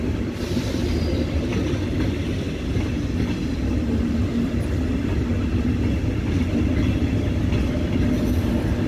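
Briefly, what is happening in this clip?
Red double-deck DB Regio regional train rolling past, a steady rumble of wheels on rails.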